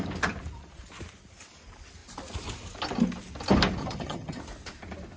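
Clanks and knocks of a metal livestock trailer's door being unlatched and swung open, loudest right at the start with another sharp knock about three and a half seconds in, over a low rumble of wind on the microphone.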